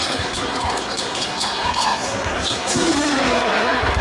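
Basketball game sound from an indoor court: a ball bouncing on the hardwood and short squeaks of shoes, over a steady crowd murmur in a large hall, with a brief shout near the end.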